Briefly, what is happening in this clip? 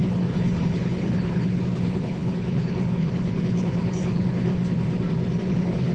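Combine harvester running steadily while its unloading auger pours wheat into a trailer.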